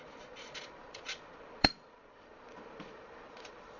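Metal parts at the front of an M1 Garand, the gas cylinder lock and gas cylinder, being unscrewed and handled: faint scrapes and small clicks, with one sharp, ringing metal clink a little under two seconds in.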